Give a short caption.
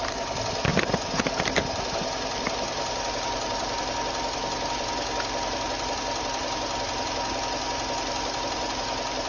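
Subaru Legacy Touring Wagon 2.0GT spec B's turbocharged EJ20 flat-four (boxer) engine idling steadily, heard from the front with the bonnet open.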